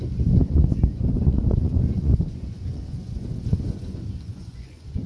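Wind buffeting the microphone: a gusting low rumble that swells about half a second in and fades toward the end.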